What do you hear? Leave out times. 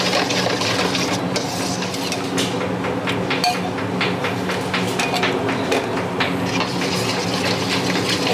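A metal spoon stirring and scraping thick yogurt sauce around a stainless steel bowl, with quick clinks and scrapes all through, over a steady hum.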